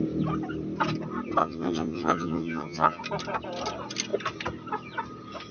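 Young koytrad roosters clucking softly in a wooden cage, with many short ticks and knocks scattered through.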